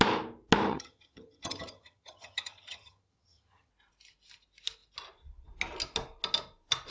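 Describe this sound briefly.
Small metal tools clicking and scraping on the steel parts of a revolver being dismantled.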